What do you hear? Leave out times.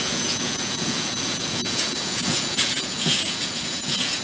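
Electric freight train passing close by.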